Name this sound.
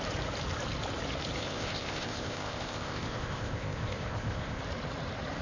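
stream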